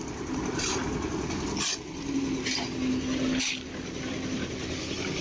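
Concrete mixer running steadily with a low hum, while five short sharp scraping knocks come about once a second.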